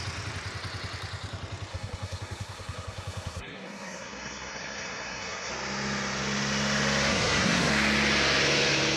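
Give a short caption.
Truck diesel engines labouring at full throttle as sugarcane trucks climb a steep bend, the noise swelling and fading several times as they pass close one after another.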